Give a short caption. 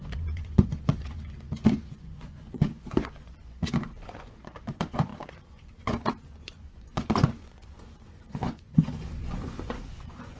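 Handling of small cosmetic products: plastic bottles and small cardboard boxes picked up and set down, making irregular taps, knocks and rustles, some sharper clacks among them.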